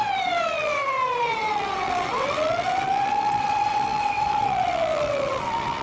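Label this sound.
siren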